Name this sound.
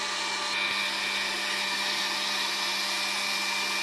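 blender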